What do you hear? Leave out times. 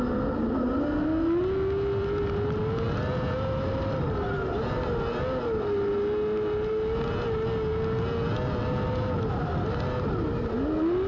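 Non-wing micro sprint race car's 600cc motorcycle engine at racing speed, heard close from an onboard camera, its pitch climbing and falling again and again as the throttle is worked around the dirt oval.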